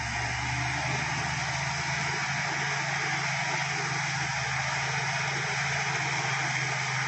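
Crawler bulldozer's diesel engine running steadily under load as the blade pushes loose soil, a deep even hum under broad mechanical noise.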